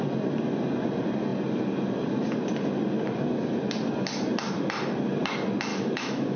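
Hand hammer tapping a white-hot billet on a steel anvil: light forge-welding blows to set the tack-welded spring pieces before pressing. A couple of faint taps come first, then a quicker run of about eight strikes in the second half, over a steady rushing noise.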